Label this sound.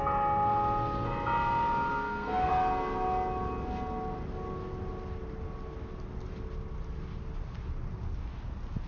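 clock bells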